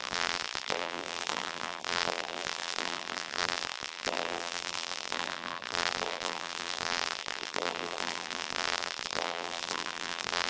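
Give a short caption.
Consumer fireworks going off nonstop at close range.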